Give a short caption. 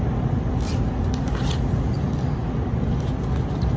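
Small cardboard box being handled.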